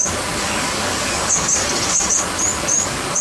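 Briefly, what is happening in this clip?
Small birds chirping in the bush: short high notes, singly and in quick runs of two or three, scattered over a faint steady background hiss, with a couple of brief buzzy trills.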